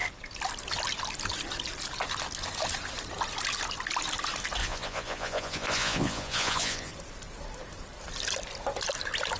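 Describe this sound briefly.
Water trickling, dripping and sloshing in a plastic basin as fish are washed in it by hand.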